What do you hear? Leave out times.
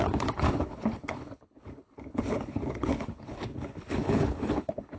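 Close handling noise: rustling, scraping and irregular knocks as plastic toys and their clear plastic packaging are moved about.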